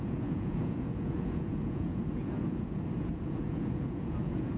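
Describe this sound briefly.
Steady cabin roar of an Airbus A320-214 on final approach, heard from a window seat over the wing: its CFM56 turbofan engines and the rushing airflow, deep and unbroken, with a faint steady tone above the roar.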